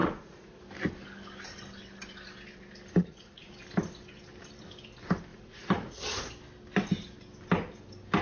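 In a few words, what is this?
spoon and pot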